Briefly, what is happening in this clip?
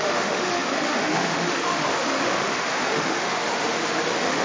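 Vintage tinplate gauge 0 model trains running on their track with a steady rattle, under voices in the background.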